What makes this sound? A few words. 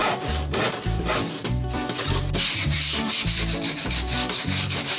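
hand saw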